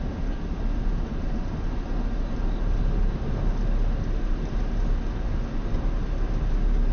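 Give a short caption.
Car cabin noise picked up by a dashcam.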